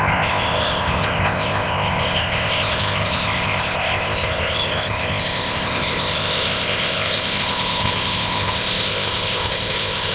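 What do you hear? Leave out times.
Tractor diesel engines running steadily under heavy load as two tractors chained back to back pull against each other in a tug-of-war.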